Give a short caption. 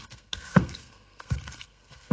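Hand kneading and mashing a ground chicken and chana dal shami kabab mixture in a metal bowl.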